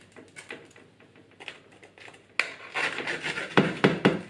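A knife sawing through a baked, crusty baguette on a metal oven tray: a run of short scraping strokes, with the blade catching the tray. The strokes get louder from about two seconds in, starting with a sharp click.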